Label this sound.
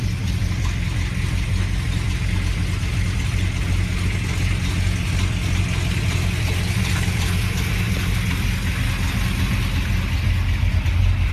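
car engine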